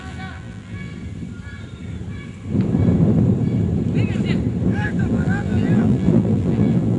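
Wind buffeting the camcorder's microphone: a loud, uneven low rumble that sets in about two and a half seconds in and drops away near the end. Distant voices call out over it.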